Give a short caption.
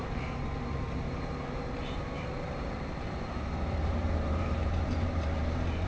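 Irisbus Citelis 12 city bus running under way: a steady low engine rumble with a drivetrain whine that climbs in pitch and drops back several times.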